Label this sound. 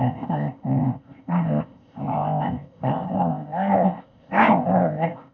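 dog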